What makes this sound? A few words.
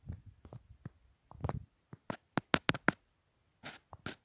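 clicks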